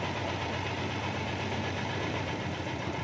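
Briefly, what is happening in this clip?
Backhoe's diesel engine idling steadily, heard from the operator's cab.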